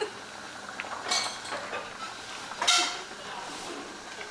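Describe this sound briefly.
Metal kitchenware clinking and knocking a few separate times as a spoon, pot lids and a stainless-steel bowl are handled on the stove, over a steady background hiss.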